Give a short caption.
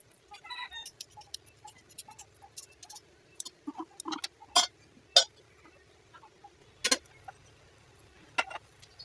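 Chopsticks clicking and scraping against a nonstick pan as sticky rice is stirred.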